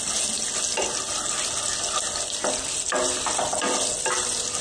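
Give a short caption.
Whole spices sizzling in hot oil in a nonstick kadai, the tempering (tadka) for dal fry, with a spatula stirring and knocking against the pan at irregular moments.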